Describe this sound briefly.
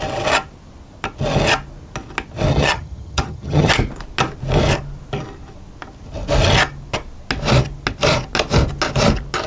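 Flat hand file rasping back and forth across the rusted top plate of an antique lighter, one scrape per stroke.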